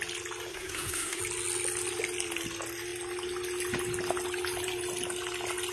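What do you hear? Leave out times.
A homemade mini water pump driven by a 12 V DC motor runs with a steady whine.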